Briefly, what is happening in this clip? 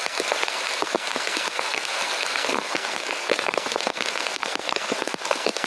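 Steady rain falling, with many distinct drops striking a surface.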